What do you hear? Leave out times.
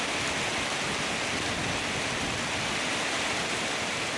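Heavy downpour pounding steadily on a paved yard covered in standing water and on the leaves of potted plants: a dense, even hiss of rain.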